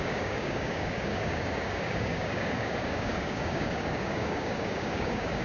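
Brule River rushing steadily over rocky rapids.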